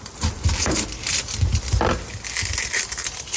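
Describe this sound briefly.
Diced salt-cured pork belly frying in a pot.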